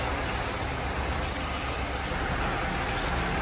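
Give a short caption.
Diesel engine of a Marcopolo Viaggio 1050 intercity coach running as the coach pulls away.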